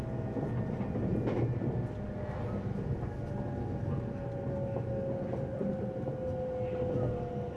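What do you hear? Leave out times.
Running noise inside an E353 series electric limited express motor car: a steady rumble of wheels on rail with a low hum.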